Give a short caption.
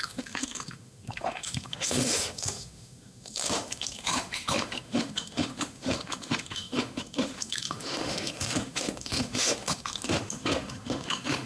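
Close-miked eating of malatang: a steady stream of wet, sticky chewing clicks and mouth sounds, with longer wet slurps now and then.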